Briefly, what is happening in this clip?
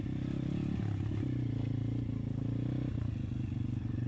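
Apollo RFZ pit bike with a swapped-in 150cc engine running under way on a dirt trail, its pitch rising and falling with the throttle.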